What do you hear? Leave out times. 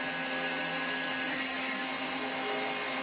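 6040 CNC router spindle at 15,000 RPM driving a single-flute carbide end mill through bronze cymbal sheet, a steady whine over the hiss of the cut. It runs at a 25 inches-a-minute feed and 15 thou depth of cut, a recipe the owner judged not too aggressive.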